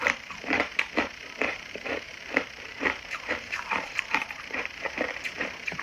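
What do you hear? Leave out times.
Hard ice being bitten and chewed: a rapid, dense run of crunches and cracks.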